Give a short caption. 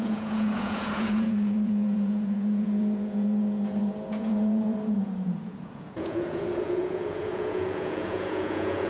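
Lamborghini Aventador SV's V12 engine running at steady low revs as the car crawls along the street.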